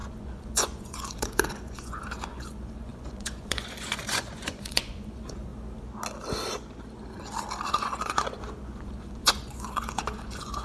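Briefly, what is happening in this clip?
Ice being bitten and chewed close to the microphone: irregular sharp crunches in clusters, with short pauses between bites.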